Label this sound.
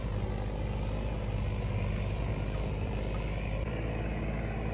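tractor engine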